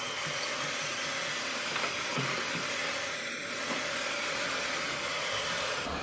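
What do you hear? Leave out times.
Eufy RoboVac 11S robot vacuum running on tile, a steady, quite quiet whir of its suction motor and brushes as it manoeuvres to free itself from a tight spot.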